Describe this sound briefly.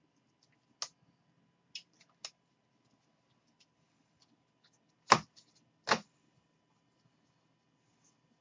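Sharp clicks and snaps of glossy chrome trading cards being flicked through and slapped together in the hands: about seven separate snaps spread irregularly.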